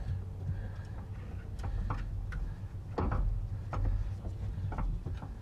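Irregular light clicks and taps as a gloved hand works an ignition coil pack and its wire connector into place, with one sharper knock a little past halfway.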